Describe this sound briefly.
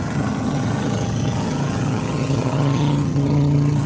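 An off-road vehicle's engine idling steadily.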